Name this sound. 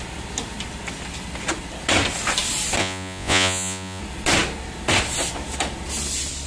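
partition trim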